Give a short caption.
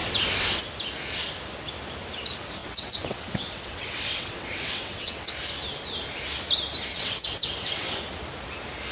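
Red warbler singing.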